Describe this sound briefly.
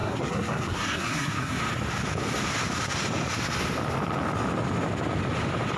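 Wind buffeting the microphone of a camera carried on a moving bicycle, over the noise of passing road traffic.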